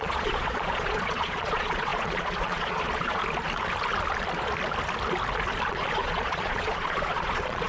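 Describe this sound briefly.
Running water, a steady rushing noise with no breaks or changes.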